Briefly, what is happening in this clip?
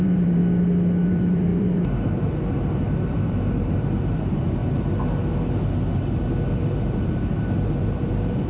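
Steady engine and airflow noise inside a jet airliner's cabin in flight, heard from a window seat.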